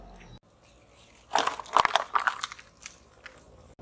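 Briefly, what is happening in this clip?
A car tyre rolling over and crushing small brittle objects on asphalt.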